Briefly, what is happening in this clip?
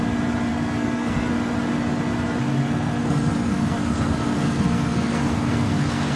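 Port crane's machinery running with a steady low hum, heard from inside the operator's cab.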